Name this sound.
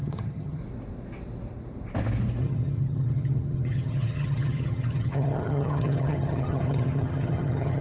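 washing machine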